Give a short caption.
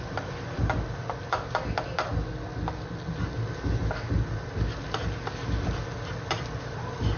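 A metal spoon stirring and scraping browning ground meat crumbles in a nonstick frying pan. There are frequent clicks and taps of the spoon against the pan over a low steady rumble.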